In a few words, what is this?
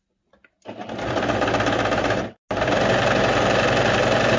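sewing machine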